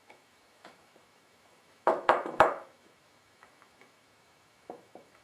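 Screwdriver and Corby bolt fittings clicking and knocking as the bolts are screwed tight through a knife's wooden handle scales: a few faint ticks, then three sharp clinks in quick succession about two seconds in, and two softer ticks near the end.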